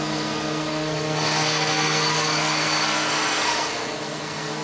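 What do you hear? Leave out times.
TOS WHQ 13 CNC horizontal boring mill running: a steady motor hum and whine over a mechanical noise.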